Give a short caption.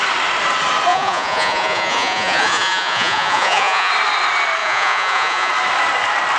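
Crowd in a gymnasium cheering and shouting, many voices overlapping, echoing in the hall.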